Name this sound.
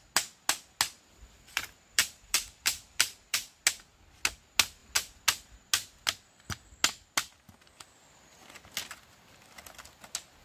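machete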